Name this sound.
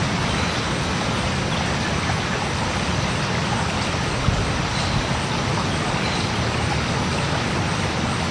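outdoor ambience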